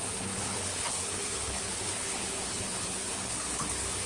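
Onion-tomato masala frying in oil in a pan: a quiet, steady sizzle, with a couple of faint ticks.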